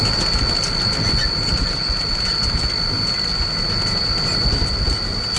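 Case 844 XL tractor's diesel engine running under way, a low uneven rumble with a steady high-pitched whine held over it the whole time. The engine is running well.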